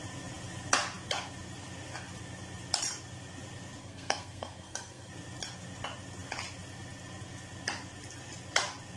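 A spoon clinking and scraping against a ceramic bowl while mixing cooked mutton heart pieces with egg, spices and gram flour: irregular sharp clinks, about one every half second to second, over a faint steady hum.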